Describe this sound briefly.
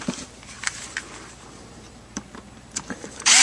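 Ryobi cordless drill/driver driving small screws into a two-stroke carburetor's diaphragm cover.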